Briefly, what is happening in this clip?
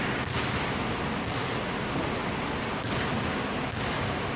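A volleyball is hit hard in an empty gymnasium, and the loud smack echoes around the hall.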